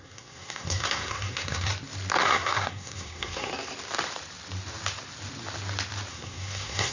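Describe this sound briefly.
Black plastic bubble-wrap mailer crinkling and tearing as a parcel is opened and its contents pulled out.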